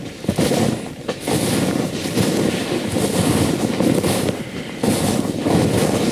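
Footsteps crunching through thin snow, with spruce branches and undergrowth brushing and crackling against clothing as a person walks through forest; the noise comes in uneven surges about once a second.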